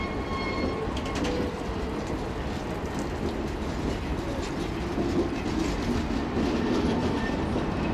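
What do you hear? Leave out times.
Circus train's passenger-style cars rolling slowly past, wheels clicking over the rail joints over a steady rumble.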